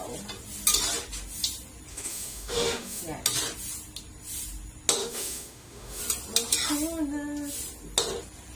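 Metal spatula scraping and clanking against a wok, stirring pork adobo and string beans in irregular strokes.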